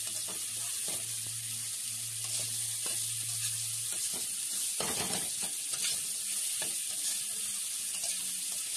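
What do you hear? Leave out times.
Chopped cauliflower frying in hot oil in a kadai: a steady sizzle.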